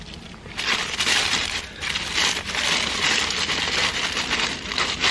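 Paper bag crinkling and rustling in the hands as a bread roll is unwrapped from it, starting about half a second in.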